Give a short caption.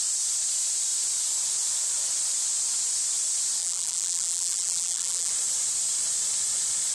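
Hose nozzle spraying a steady jet of water into a shallow plastic tub of water: a constant, high hiss.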